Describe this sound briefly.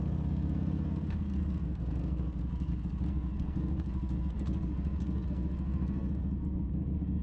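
Harley-Davidson trike's V-twin engine running steadily with an even, unchanging note.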